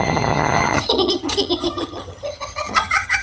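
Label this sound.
laughter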